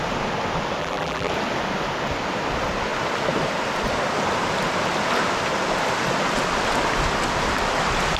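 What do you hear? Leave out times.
Steady rush of flowing river water.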